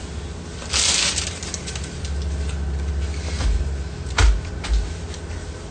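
Clothes and fabric rustling as they are pulled from a closet shelf, with a sharp knock about four seconds in and a softer thump just after.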